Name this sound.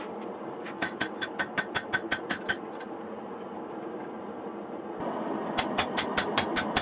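hammer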